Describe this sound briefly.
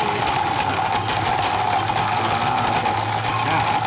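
Countertop blender's motor running steadily on its ice-crush setting, the blades breaking up ice cubes in a glass jug of coffee, banana and dates.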